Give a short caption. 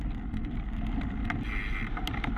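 Wind buffeting the microphone of a camera on a moving bicycle, with the bicycle's rolling noise, a loud steady rumble.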